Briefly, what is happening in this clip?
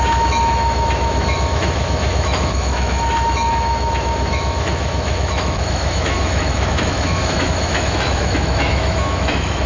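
Freight train hopper cars rolling steadily past, a continuous low rumble of wheels on rail with some clatter.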